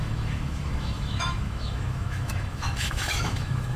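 A few light metallic clinks and taps, about one and a half seconds in and again around three seconds, as a steel brake-pad caliper bracket and tools are handled against a car's brake rotor and hub. A steady low hum runs underneath.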